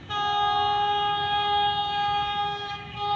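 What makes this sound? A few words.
train horn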